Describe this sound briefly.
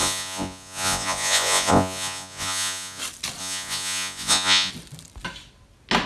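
A metal utensil clinking and scraping against a stainless steel mixing bowl while stirring sliced raw beef in a wet marinade.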